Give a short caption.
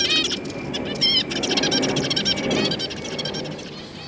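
Zebra finches calling.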